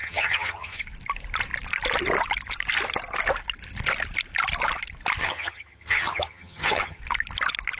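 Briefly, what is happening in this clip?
Water splashing and sloshing around a camera strapped to a swimming Labrador retriever, the lens riding at the waterline. A constant run of uneven splashes, loud and close.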